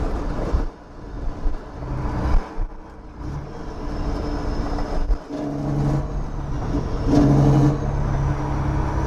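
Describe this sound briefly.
Detroit Diesel engine of a Freightliner semi pulling through the gears of a 13-speed manual, heard inside the cab.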